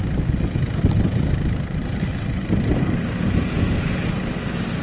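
Low, steady rumble of rice-harvesting machinery engines running.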